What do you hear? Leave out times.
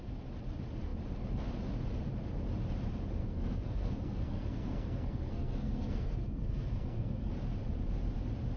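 Heavy typhoon rain and strong wind hitting a moving car, heard from inside the cabin over a steady low road rumble.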